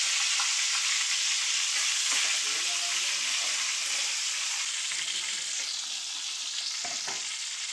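Pieces of snakehead fish frying in hot oil in a wok: a steady, dense sizzle that slowly gets quieter.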